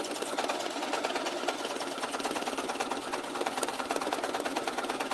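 Bernina sewing machine stitching steadily at speed, a rapid, even run of needle strokes.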